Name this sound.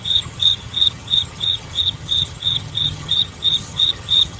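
cricket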